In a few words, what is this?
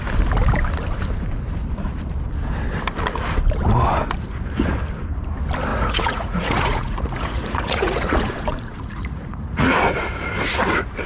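metal detector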